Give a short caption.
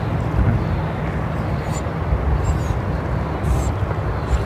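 Steady low rushing outdoor noise beside a river.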